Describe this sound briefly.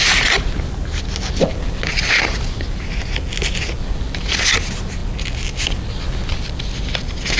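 Construction-paper hearts with Velcro pieces on the back being handled and pressed one by one onto a fabric board: a series of brief, soft rustles and scratches of paper and Velcro.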